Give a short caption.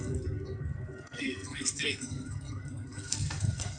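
Inside a heavy truck's cab: the diesel engine running low and steady on a winding mountain descent, with a faint steady high whine and occasional short rattles.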